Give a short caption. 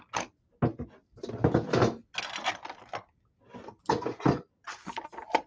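Plastic toy dishes, cups and play food clattering and knocking together as they are picked up by the handful. The knocks and rattles come in irregular clusters with short pauses between.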